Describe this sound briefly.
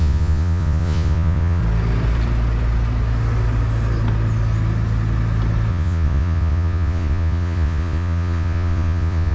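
Volvo 235EL excavator's diesel engine running steadily, heard from inside the operator's cab as the machine works and swings.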